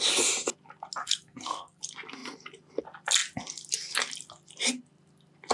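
Close-miked wet eating sounds: a man biting and chewing sauce-soaked braised beef short ribs, with a quick run of irregular sticky smacks and mouth noises and a faint steady hum underneath.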